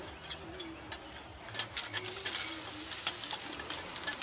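Two metal spatulas scraping and clicking irregularly on a flat steel teppanyaki griddle as sea snails and vegetables are stir-fried, with a faint sizzle underneath.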